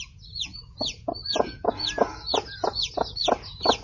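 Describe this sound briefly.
Chicken peeping.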